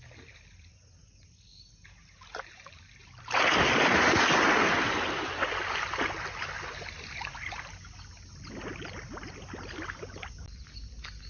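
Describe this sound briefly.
A large, sudden splash into river water.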